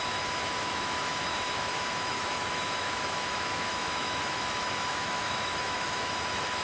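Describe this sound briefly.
Steady cabin noise of a small single-engine propeller plane in cruise: engine, propeller and airflow as one even roar.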